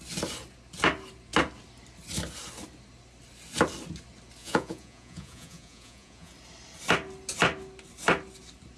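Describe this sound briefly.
A kitchen knife slicing and dicing a green apple on a cutting board: irregular knife strikes on the board, often in quick runs of several, with a few short pauses.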